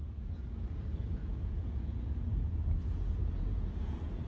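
Steady low rumble of riding in a moving vehicle: road and wind noise, with a slightly louder swell about two and a half seconds in.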